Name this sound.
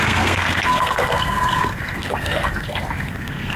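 bait boat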